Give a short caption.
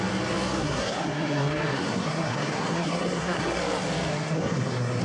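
A pack of small winged sprint cars racing on a dirt oval. Several high-revving engines run together at full throttle and rise and fall in pitch as the cars go through the turns and down the straight.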